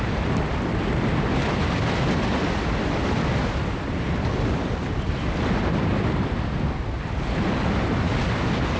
貓公石沙灘, Lieyu Township - At the beach
At the beach, Sound of the waves
Zoom H2n MS +XY